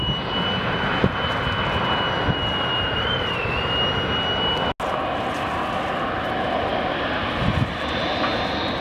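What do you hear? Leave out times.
Airbus A320-family airliners' turbofan engines at takeoff power.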